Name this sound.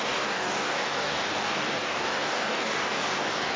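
background noise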